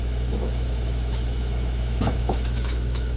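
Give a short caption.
Light clicks and knocks of a kitchen utensil being picked up and handled among the frying pans on a stovetop.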